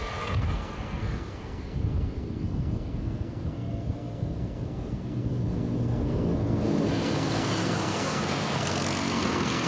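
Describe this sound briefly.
Several autocross buggies racing on a dirt track, engines revving hard with rising and falling pitch as they shift and slide through the corners.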